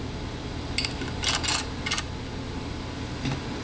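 Plastic LEGO pieces clicking and clattering as they are handled and pressed onto the build: a few short clicks about one to two seconds in, over a steady low background hum.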